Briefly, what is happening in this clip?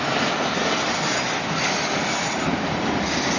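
Freight train's tank cars rolling past on steel wheels: a steady, loud noise of wheels on rail with occasional knocks from the wheels.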